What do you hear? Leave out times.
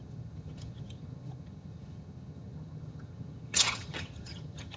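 Glossy slime squeezed and stretched by hand, giving sharp wet pops and clicks as trapped air bursts. The pops come in two clusters with a quiet stretch between, over a steady low hum.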